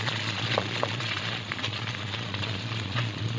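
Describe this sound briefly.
Eggs frying in hot oil in a non-stick wok, sizzling with scattered small pops as a spatula pushes and breaks them up. A steady low hum runs underneath.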